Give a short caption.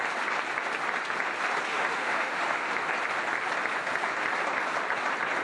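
Audience applauding steadily in response to an applause line in a political speech.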